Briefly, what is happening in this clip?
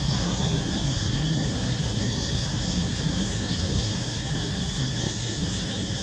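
Steady outdoor insect drone, with a low rumble underneath and a few faint short chirps.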